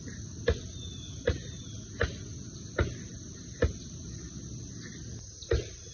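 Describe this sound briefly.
Fiskars X15 axe chopping into dead tree wood.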